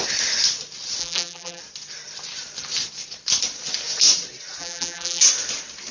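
A cat chewing and pawing at an empty plastic catnip bag on a stainless-steel draining board: irregular sharp crinkles and scrapes, a few louder than the rest.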